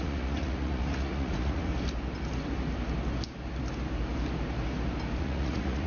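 A gloved hand tossing raw potato strips coated in egg and spice in a glass bowl, with light scattered clicks, over a steady low mechanical rumble that is the loudest sound throughout and dips briefly about midway.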